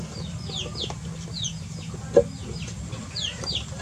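Chicks peeping over and over in short, high, downward-sliding chirps. A sharp click a little past the middle, with a few fainter clicks near the end.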